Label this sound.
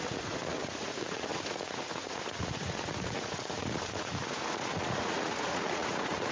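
rain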